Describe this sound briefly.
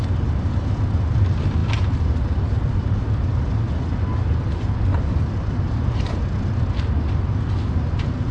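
Steady low rumble of outdoor city traffic noise.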